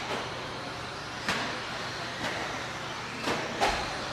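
1/10-scale electric RC buggies racing on an indoor dirt track: a steady din of motors and tyres in a reverberant hall, broken by about six sharp clacks as the cars bounce and strike the track.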